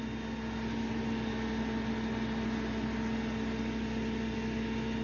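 Tie truck's engine and hydraulic pump running steadily to power its knuckleboom grapple crane, with a constant even hum as the boom swings out.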